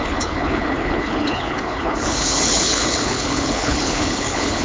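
Hot ghee in an aluminium kadai starting to sizzle as blended date paste is scraped into it with a wooden spatula, a few light taps first, then a steady hiss setting in about two seconds in.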